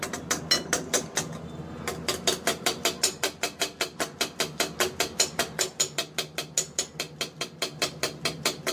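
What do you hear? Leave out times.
Wire balloon whisk beating a thin liquid mixture in a ceramic bowl.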